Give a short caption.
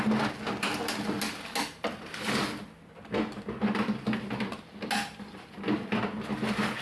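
Rummaging through a box of small metal hand tools: tools clattering and clicking against each other and the box in quick, irregular bursts.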